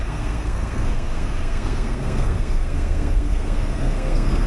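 Bus running on a mountain road: a steady low rumble of engine and road noise.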